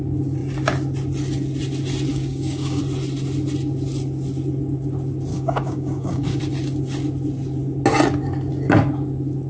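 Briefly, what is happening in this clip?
Kitchen things being handled: scattered clicks and clinks over a steady low hum.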